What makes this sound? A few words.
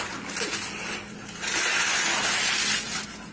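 paper wrapper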